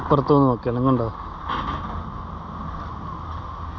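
A person's voice speaks briefly for about the first second, then a steady low hum carries on beneath.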